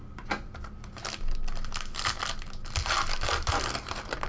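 A foil trading-card pack wrapper being torn open and crinkled by hand: a run of crackling rustles that starts about half a second in, is loudest a little past the middle, and stops near the end.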